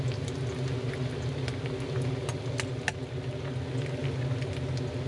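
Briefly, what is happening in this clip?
Food frying in oil in a pan.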